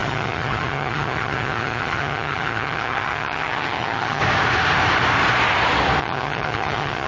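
Heavy harvest machinery running steadily, with a hiss that swells up twice in the middle.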